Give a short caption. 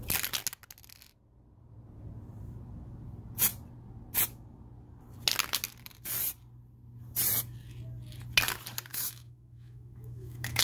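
Aerosol marble-effect spray paint can sprayed in about a dozen short hissing bursts, some long and some brief taps.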